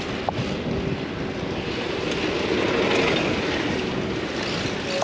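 Steady rush of city street traffic and riding wind, heard from a bicycle moving between cars, with a few light clicks.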